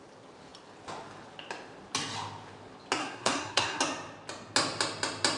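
A metal ladle and spatula knocking and scraping inside a karahi as soft tomatoes are mashed into stewing beef. The sharp clinks come in a run of about three a second from about one and a half seconds in, over a low steady hum.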